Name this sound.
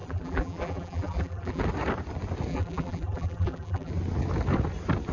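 wind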